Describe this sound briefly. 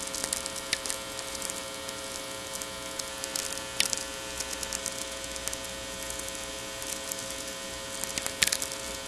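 VLF natural radio received on a Technics SA-350 receiver: steady power-line hum under a constant crackle of sferics, the clicks and pops of distant lightning, with a few louder pops standing out.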